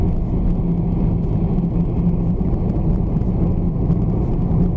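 Steady engine and road noise of a car driving.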